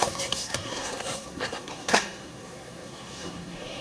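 Rubbing and several light knocks as a sport mirror is handled and pressed against a car door by a gloved hand. The handling sounds come in the first two seconds and then die down.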